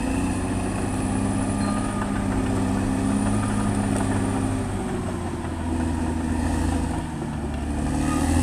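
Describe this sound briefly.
Caterpillar D6R XL bulldozer's diesel engine running while the dozer works the slope.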